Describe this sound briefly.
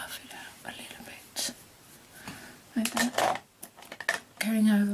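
Soft swishing and a few light taps of a makeup powder brush against skin and a compact, mixed with whispering.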